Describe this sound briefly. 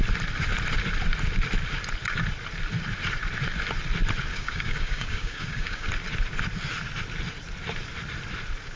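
Giant mountain bike riding fast down a rough dirt trail.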